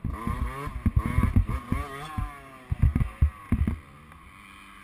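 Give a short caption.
Dirt bike engine heard from on board, revving up and dropping back again and again as the rider accelerates, shifts and rolls off the throttle.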